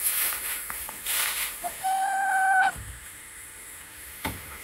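A hen gives one drawn-out, steady call a little under a second long, about two seconds in. A single faint click or knock follows near the end.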